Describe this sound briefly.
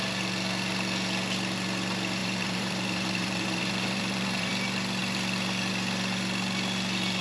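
Norwood portable bandsaw mill's gas engine running steadily under load while the saw head makes a pass along a large walnut log.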